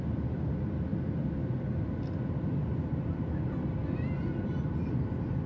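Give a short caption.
Airliner cabin noise in flight: a constant low roar of the engines and airflow over the fuselage, with a faint steady hum.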